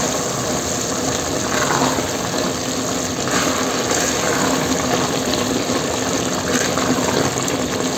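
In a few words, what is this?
boiling sauce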